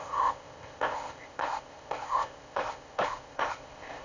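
Felt-tip marker writing on a whiteboard: a series of short, faint ticks and scrapes as each letter stroke is drawn.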